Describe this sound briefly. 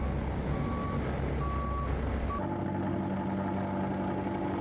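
Diesel paving equipment running.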